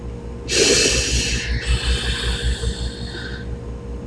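A person's loud, noisy breath, starting about a second in and trailing off over the next three seconds.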